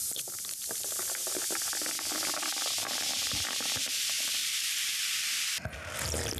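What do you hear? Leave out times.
A soda can snapped open.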